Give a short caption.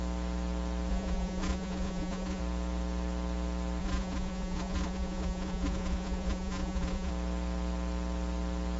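Steady electrical hum with a buzzy edge, over constant hiss. It never changes, and no voices or stage sounds come through.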